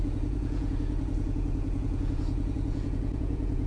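Honda VFR750's V4 engine running at low revs at a steady pitch as the motorcycle creeps along slowly.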